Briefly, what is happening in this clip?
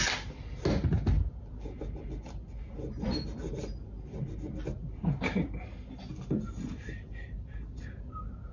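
Cordless drill boring into a 3-inch plastic pipe, run in three bursts.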